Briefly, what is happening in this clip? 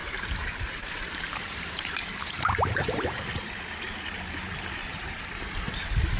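Shallow river water splashing and gurgling around a camera sealed in a waterproof plastic bag as it is dipped in, heard from close against the bag.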